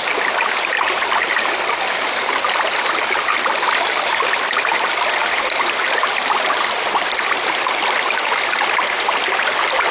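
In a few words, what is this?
stream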